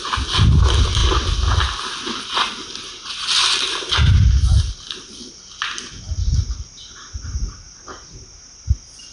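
Wind gusting on the microphone in several irregular low rumbles, with faint crackling rustle of dry grass as someone walks through it.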